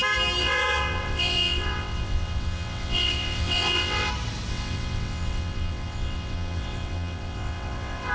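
Car horns honking in short beeps from parade cars rolling past: three quick honks early, then two more about three seconds in, over a low rumble of slow traffic.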